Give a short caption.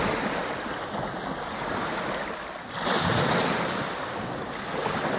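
Sea waves washing in and breaking.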